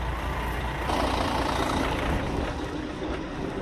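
A heavy vehicle's engine running nearby, a steady low rumble, with a rushing noise that swells up about a second in and eases off over the next couple of seconds.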